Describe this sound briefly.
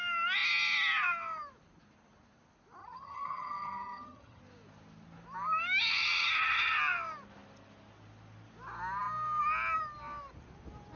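Two cats yowling at each other in a standoff over food.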